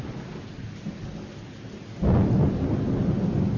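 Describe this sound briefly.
Thunderstorm with steady rain and several long rolls of thunder.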